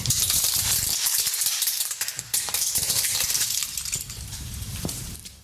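A car tyre rolling over a hard plastic ladybug toy car on concrete, the plastic cracking and crunching in many small snaps and clicks over the low rumble of the tyre on the gritty ground. The sound fades out just before the end.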